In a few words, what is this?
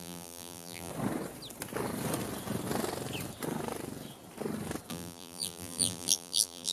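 songbird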